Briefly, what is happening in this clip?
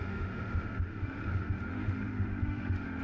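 Racing ATV engine running hard at high revs, its pitch rising and falling with the throttle and gear changes.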